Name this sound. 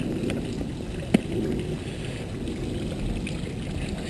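ambient noise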